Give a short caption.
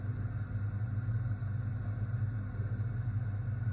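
Steady low hum from the kitchen range under a pot of milk being heated; it starts abruptly and stays even.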